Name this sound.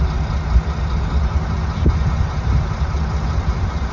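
bus engine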